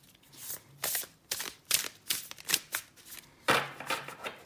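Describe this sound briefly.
A deck of matte-laminated 350 gsm oracle cards being shuffled by hand: a run of quick, uneven slaps and riffles of card edges.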